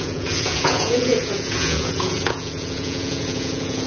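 A dosa sizzling steadily on a hot tawa griddle over a gas burner, with one short clink about two and a half seconds in.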